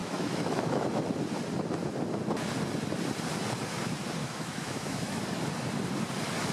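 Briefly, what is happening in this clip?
Storm waves on a lake breaking and splashing against a promenade wall, with gale-force wind gusting across the microphone.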